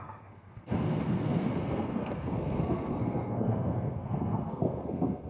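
Wind buffeting the camera's microphone as a paraglider flies, a dense rumbling noise that starts suddenly about half a second in and eases off near the end.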